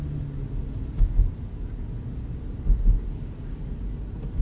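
Car cabin noise while driving on a slushy, snow-covered road: a steady low engine hum and tyre rumble, with a few short low thumps about a second in, around three seconds and near the end.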